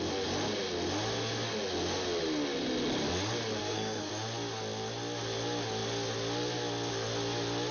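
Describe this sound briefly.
Two-stroke chainsaw idling.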